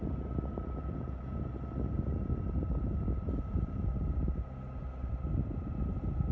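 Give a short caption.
Sailboat's engine running steadily while motoring, with a steady whine high above the drone.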